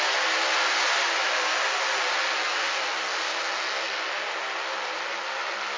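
Two-wheel-drive competition pulling tractor running flat out as it drags a weight-transfer sled: a loud, steady engine note that eases as the tractor moves away, then drops off sharply at the end.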